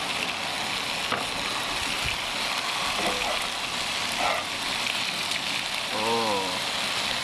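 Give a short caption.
Thin marinated steak sizzling in a hot cast-iron skillet.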